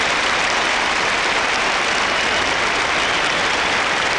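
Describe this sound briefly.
Concert audience applauding steadily.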